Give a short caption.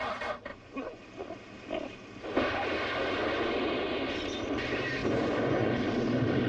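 Car engines running hard in a film car chase.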